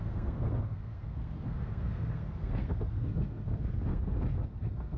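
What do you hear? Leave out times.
Motorboat engines running at speed, a steady low drone under wind buffeting the microphone and water rushing past the hull.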